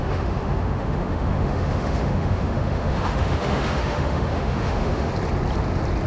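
Lake freighter Kaye E. Barker passing close: a steady low engine drone under the rush of water along its hull and bow wave, the rushing swelling around the middle.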